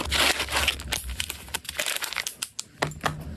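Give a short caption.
Dry hamster food scooped with a spoon and poured into a glass jug: small hard cereal rings, and later pellet sticks, rattle and clink against the glass in repeated pours.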